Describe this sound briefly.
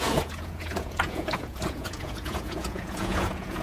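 American Guinea Hog cross pigs eating wet grain mash from a feeding tub: faint, irregular chewing and mouthing clicks.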